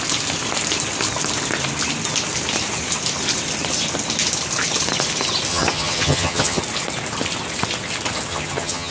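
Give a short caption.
Steady rain falling.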